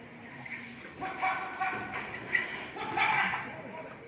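Boxing crowd shouting and yelling at ringside, with a few short high-pitched calls about a second in and again near the end, over a steady murmur of voices.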